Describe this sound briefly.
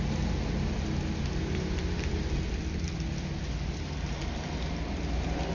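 Heavy rain pouring steadily onto wet ground and puddles.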